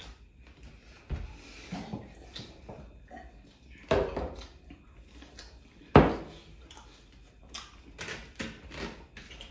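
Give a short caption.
Two people eating by hand: chewing and mouth noises, with scattered clicks and knocks of fingers and food against steel platters.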